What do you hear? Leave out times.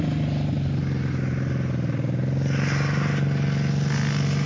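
A nearby off-road engine runs steadily at idle.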